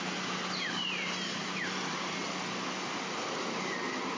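Outdoor forest ambience: a steady hiss with a low steady hum. Several short, high chirps that fall in pitch come between about a half and two seconds in, and one more comes near the end.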